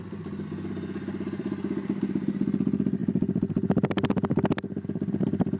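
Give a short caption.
WPB 125 pit bike's single-cylinder four-stroke engine running.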